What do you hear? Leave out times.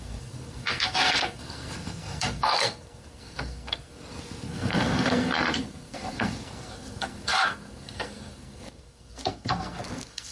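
Close rubbing and scraping from handling a tape-wrapped carbon-steel sashimi knife, in scattered short bursts.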